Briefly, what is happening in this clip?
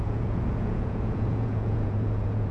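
Honda CBF600's inline-four engine running at a steady cruise while riding, a constant low hum with wind and road noise over it.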